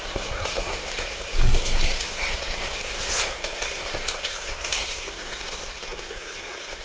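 Beans boiling hard in an aluminium pot on a charcoal stove: faint bubbling and crackling. A brief low thump about one and a half seconds in.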